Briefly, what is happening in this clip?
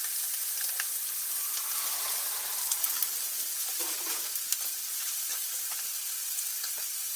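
Chicken thigh pieces sizzling in a hot griddle pan on a cassette gas stove, a steady hiss with scattered small pops and crackles.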